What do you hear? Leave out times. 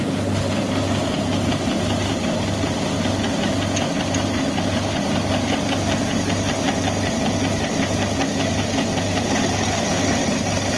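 Belt-driven meat grinder running steadily, its flywheel turning.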